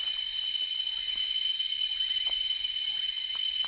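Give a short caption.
Steady, loud drone of a tropical rainforest insect chorus: several high pitches held without a break.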